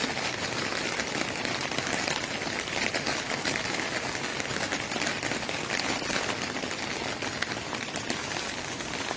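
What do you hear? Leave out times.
Heavy rain falling steadily: an even hiss with fine patter.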